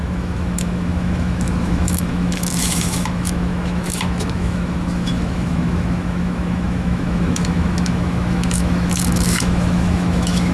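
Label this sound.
mouse disassembly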